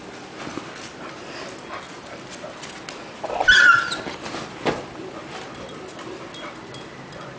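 Beagle puppy giving one short, high yip that falls slightly in pitch about three and a half seconds in, an angry protest at being handled, amid faint rustling and scuffling as it squirms and snaps.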